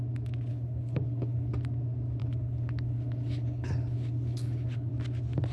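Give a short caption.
Steady low machine hum, with scattered light clicks and taps over it.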